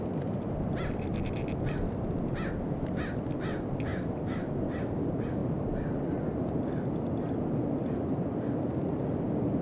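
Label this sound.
crow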